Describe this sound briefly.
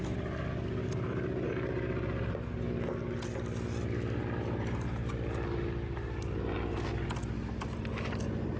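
A car engine idling steadily, with scattered small clicks and scrapes of hand work on the car's body.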